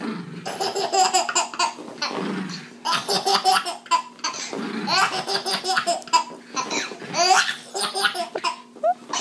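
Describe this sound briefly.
A baby laughing hard in repeated bursts of belly laughter.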